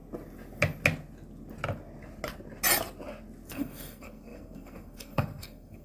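Metal forks and a steel chopstick clinking and scraping against a ceramic serving bowl and plastic plates while eating, in scattered short clinks about once a second, the loudest about two and a half seconds in.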